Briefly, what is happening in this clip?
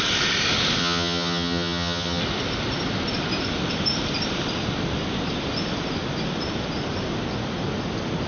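Street traffic ambience: a steady hiss.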